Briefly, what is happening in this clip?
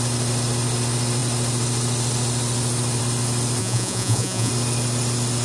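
Belt grinder running steadily with a 400-grit Trizact belt, its motor giving a strong, even hum.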